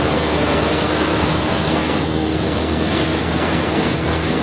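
KTM RC sport bike's single-cylinder engine running steadily at high speed, about 144 km/h, with loud wind rush over the microphone.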